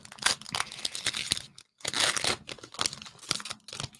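Foil booster-pack wrapper being torn open and crinkled by hand, in several crackling bursts with a brief pause, the loudest about two seconds in.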